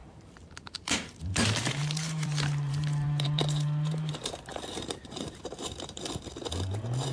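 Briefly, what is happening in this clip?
Clear plastic sheeting crinkling and rustling as tools and bolts are handled on it.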